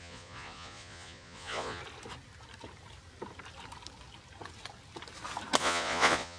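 Liquid biofertilizer trickling in a thin stream from a stainless steel bucket into a plastic bucket, with a few louder clatters near the end.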